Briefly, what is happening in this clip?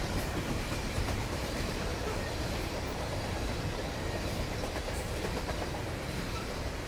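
A train rolling past, its cars making a steady rumble of wheels on rail.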